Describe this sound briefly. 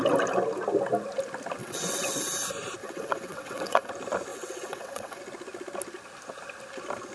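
Scuba diver breathing through a regulator underwater.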